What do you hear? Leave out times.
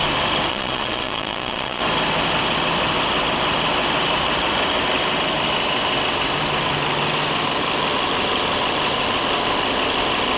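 Mazda 6's 2.0-litre Skyactiv-G four-cylinder petrol engine running steadily.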